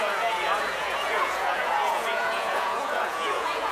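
Overlapping voices of shoppers and stallholders talking at a busy market, a steady background chatter with no single clear voice.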